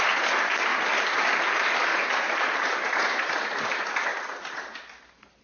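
Audience applauding, a dense patter of many hands with a few sharp individual claps standing out, tapering off and stopping about five seconds in.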